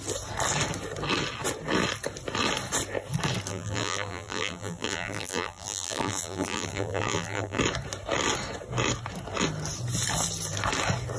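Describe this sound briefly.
Gloved hand crushing a powdery boiled brick.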